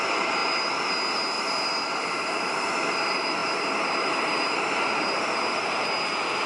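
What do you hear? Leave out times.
Boeing 747-8's four GEnx-2B jet engines running as it rolls along the runway after landing: a steady rush of noise with a high, even whine.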